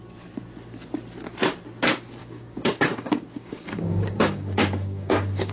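Paperback books being pulled off a wooden bookshelf and thrown down: light sliding and rustling, then a string of short thuds and knocks from about a second in as they land.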